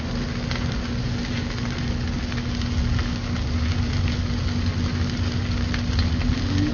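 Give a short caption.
Shredded cheese and a tortilla frying on a Blackstone flat-top steel griddle: a steady sizzle.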